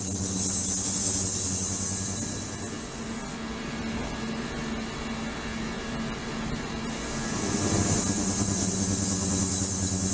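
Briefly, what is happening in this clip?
Ultrasonic water tank running.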